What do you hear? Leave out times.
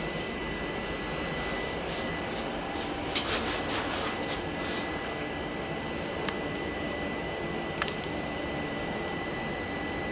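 Steady hum of an air-conditioned railway coach interior, with a thin high whine held through it and a few scattered light clicks and taps.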